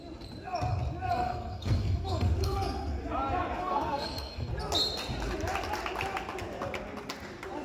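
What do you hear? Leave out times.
Basketball game in a gym: a basketball bouncing on the hardwood floor as it is dribbled, with spectators' voices echoing in the hall.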